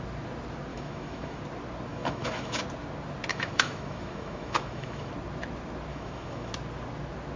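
A scattered run of small, sharp clicks and taps from a phone being pressed into a leather wallet case's hard plastic back cover and handled, the loudest about three and a half seconds in.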